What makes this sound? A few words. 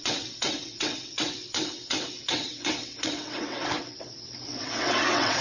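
hammer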